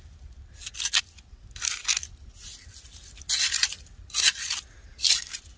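A hand digging tool scraping and crunching through wet, shelly sand in about nine short, quick strokes, raking up the top layer to uncover clams, over a low steady rumble.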